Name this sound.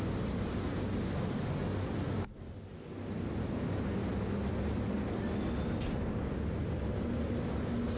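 ventilation fan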